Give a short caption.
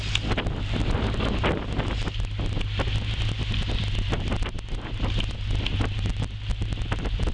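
Indmar 5.7-litre V8 inboard marine engine burbling steadily just above idle, its low even drone under heavy wind buffeting on the microphone.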